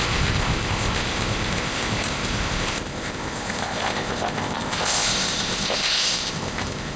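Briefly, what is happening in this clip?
Lamb steaks sizzling on a disposable foil barbecue over hot charcoal.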